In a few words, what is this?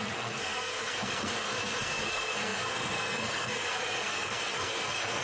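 hand mixer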